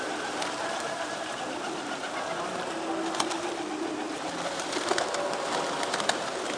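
A large flock of feral rock pigeons cooing and fluttering their wings as they feed and take off. A few sharp clicks come through the middle and latter part.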